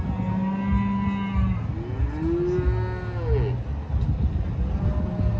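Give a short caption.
Cattle mooing: a few long, drawn-out moos one after another, one low and flat.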